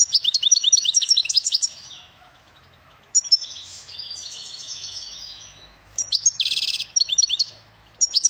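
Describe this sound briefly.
European goldfinch singing.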